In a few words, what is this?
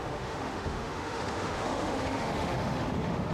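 wind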